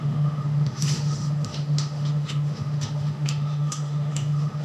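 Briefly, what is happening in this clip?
Close-miked chewing and mouth sounds of a man eating a besan-battered Malabar spinach pakora with rice.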